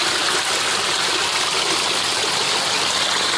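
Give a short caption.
Steady trickling and splashing of water running into a small backyard pond from a pump outlet, frothing the surface.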